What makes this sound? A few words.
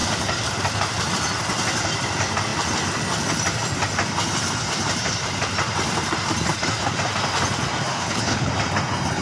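passenger train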